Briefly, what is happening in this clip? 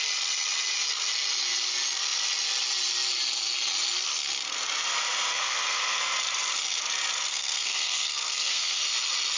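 Corded angle grinder with a thin cut-off wheel cutting sheet metal: a steady, loud grinding hiss, with the motor's pitch wavering as the wheel bites.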